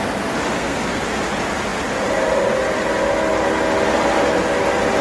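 Steady rain falling on the trees and ground. About two seconds in, a steady drone of several tones joins over the rain.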